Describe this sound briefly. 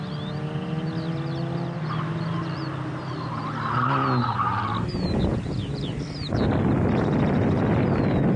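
Peugeot 106 XSi's four-cylinder petrol engine driven hard, revving up and dropping back again and again as it goes up through the gears and lifts for corners.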